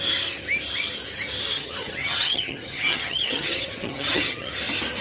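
Caged birds calling: a string of short, rising chirps at irregular spacing over a steady raspy chatter.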